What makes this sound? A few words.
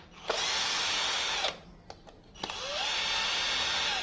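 cordless drill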